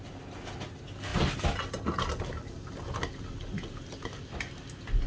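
Sliced onion tipped from a glass bowl into an oiled nonstick frying pan: a short run of knocks and clatter of the bowl and onion against the pan starting about a second in, then a few lighter clicks.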